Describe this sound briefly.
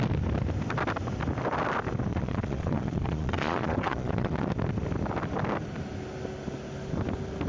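Wind buffeting the microphone over a Bajaj Pulsar NS200's single-cylinder engine as the motorcycle is ridden.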